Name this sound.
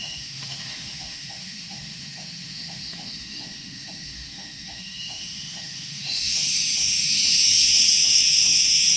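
insects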